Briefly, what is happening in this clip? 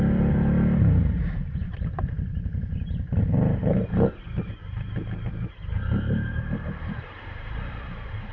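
Can-Am Renegade ATV engine revving hard as its wheels churn in deep swamp water.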